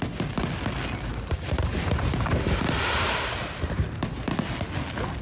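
Aerial fireworks display: shells bursting in quick, irregular bangs, some in tight clusters, over a steady low rumble. A hissing crackle comes through around the middle, where the bangs thin out, and a fast run of bangs follows near the end.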